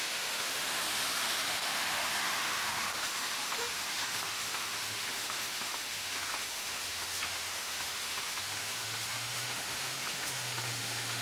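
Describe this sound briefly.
Steady rain falling on grass and bare soil, an even hiss made of countless small drop impacts.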